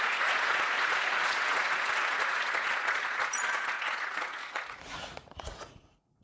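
Audience applauding steadily, then fading out between about four and a half and five and a half seconds in. A brief high ping sounds about three and a half seconds in.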